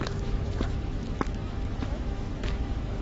Plänterwald, Berlin, Germany - lapping waves, concrete wall, wind, walking
river Spree
Sonopoetic paths Berlin
6 September, 16:55